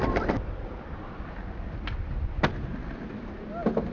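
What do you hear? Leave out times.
Skateboard wheels rolling on concrete.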